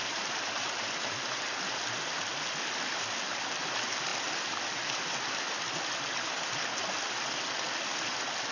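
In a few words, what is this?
stream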